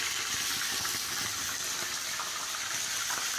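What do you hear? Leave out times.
Whole fish frying in hot oil in a pan: a steady, loud sizzle as the wet fish are laid in one after another.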